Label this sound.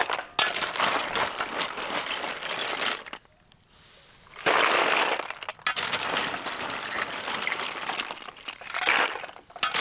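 snail shells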